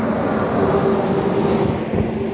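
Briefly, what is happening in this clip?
ČD class 151 electric locomotive hauling a passenger train past at the platform.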